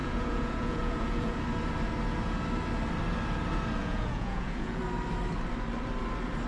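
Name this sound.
tractor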